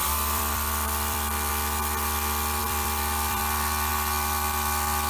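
Airbrush compressor running with a steady hum and an even hiss of air, starting abruptly.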